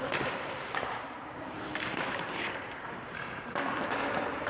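Hockey skate blades scraping and carving on rink ice, with several sharp clacks of stick and pucks, the loudest about three and a half seconds in.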